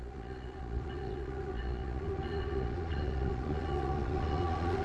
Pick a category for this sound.
Sound effects > Vehicles